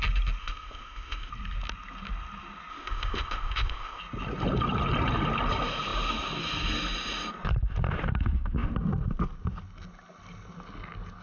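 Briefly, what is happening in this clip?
Scuba diver's breathing heard underwater.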